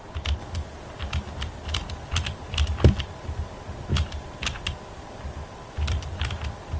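Plastic clicking of a new QJ Pyraminx with a ball-bearing mechanism being turned by hand: many quick, irregular clicks as its layers are twisted, with low handling rumbles underneath.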